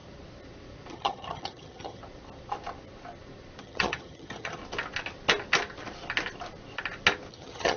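Small clicks and taps as an electric RC airplane motor and its mount are handled and fitted against the plane's firewall. They come at irregular intervals, getting sharper and more frequent in the second half, over a steady background hum.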